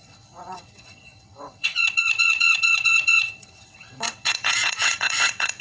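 Javan myna calling: two short calls, then a fast run of repeated clear notes lasting about a second and a half, then a harsher fast series of notes near the end.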